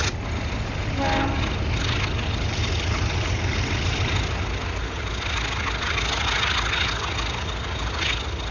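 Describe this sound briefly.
Diesel locomotive running with a heavy, steady low rumble and broad mechanical noise.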